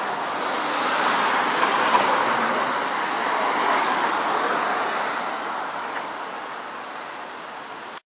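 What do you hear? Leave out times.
Street traffic noise from passing cars.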